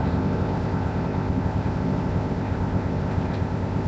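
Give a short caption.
Old International semi truck's diesel engine and road noise droning steadily, heard from inside the cab while driving.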